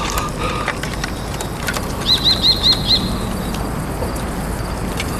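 A bird chirping: five quick, high notes in a row about two seconds in, over faint outdoor ambience.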